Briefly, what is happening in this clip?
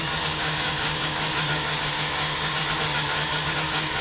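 Tricopter's three electric motors and propellers running in flight, a steady whine heard through the on-board camera's microphone.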